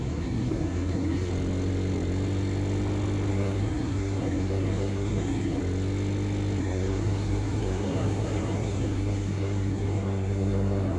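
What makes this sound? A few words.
ATV engine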